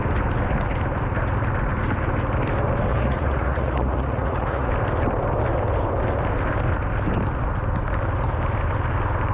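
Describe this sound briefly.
Car driving in the rain on a wet road: a steady low rumble with a continuous hiss, and many small ticks scattered throughout.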